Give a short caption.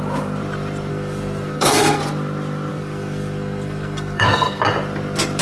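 Kitchen clicks and clatter from a stainless four-slice toaster and its toast, over a steady hum.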